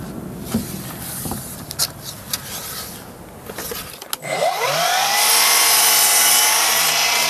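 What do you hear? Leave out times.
A few light knocks as a timber cladding board is handled.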